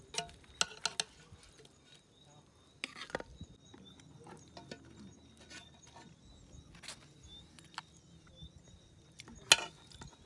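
A steel serving spoon clinking and scraping in an aluminium pressure-cooker pot as food is dished up. It makes scattered, irregular clinks, the loudest about nine and a half seconds in.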